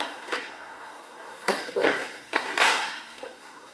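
A run of knocks, clatters and scrapes as small boxes of teaching models are picked up and handled, busiest between about one and a half and three seconds in.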